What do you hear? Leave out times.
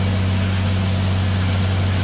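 A John Deere 4555 tractor's six-cylinder diesel engine running steadily under load as it pulls a disk harrow through corn stalks, holding one constant pitch.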